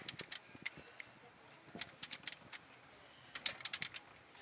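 Ratchet wrench clicking in three short runs of rapid metallic ticks while the Toyota 2C diesel engine's crankshaft is turned over by hand to line up the timing-belt marks.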